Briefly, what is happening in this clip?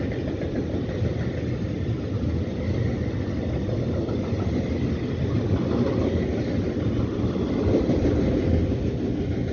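A long freight train of double-deck car-carrier wagons loaded with new cars rolling past on the rails: a steady, loud rumble of wheels and wagons.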